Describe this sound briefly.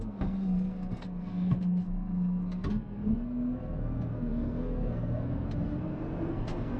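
A vehicle's engine running.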